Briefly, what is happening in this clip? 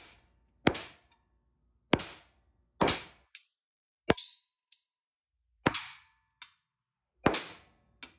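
Hammer blows on a steel punch, driving plugs into the ports of an aluminium transmission overdrive piston housing.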